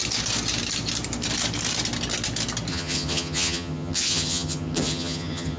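A plastic bag crinkling and rustling as it is handled, then two sharp knocks about four and five seconds in as things are set down on a wooden table.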